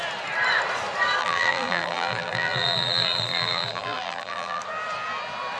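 Field-side sound at a high school football game: many overlapping voices of players and spectators. A high steady tone sounds for about a second midway, and low repeated thumps come in the second half.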